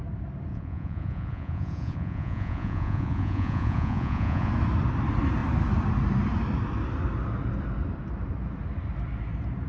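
Engine noise of a passing motor vehicle, swelling over several seconds to a peak about halfway through and then fading away.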